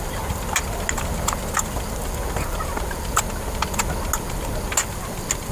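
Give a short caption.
Scattered light clicks and taps of a metal spoon against a pan and the filling as coconut-nut stuffing is scooped and pressed into a split ripe banana, over a steady low hum.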